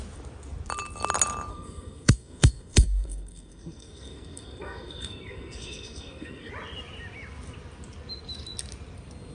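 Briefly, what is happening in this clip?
Walnuts being cracked with a brass pestle on a brass tray.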